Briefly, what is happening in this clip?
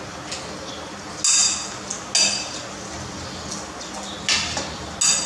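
Metal spoon and fork clinking against ceramic plates and bowls while eating.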